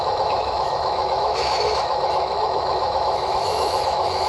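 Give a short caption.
Small electric gear motors of radio-controlled toy construction machines whining steadily.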